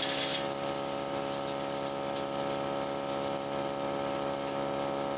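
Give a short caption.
Tractor engine running steadily, driving a PTO wood chipper.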